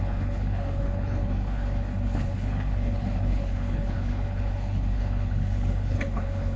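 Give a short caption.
Sany SY35U mini excavator's diesel engine running steadily with a constant whine over it, and a couple of faint clicks.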